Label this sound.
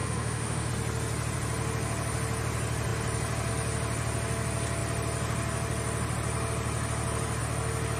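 baler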